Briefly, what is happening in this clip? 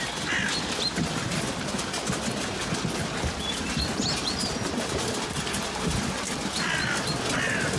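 Zwartbles sheep and lambs jostling and eating at a feed trough: a steady run of small knocks, shuffles and rustles from hooves, wool and the trough, with small birds chirping in the background.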